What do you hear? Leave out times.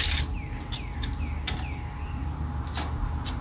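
Steel tape measure being run out along a trailer frame.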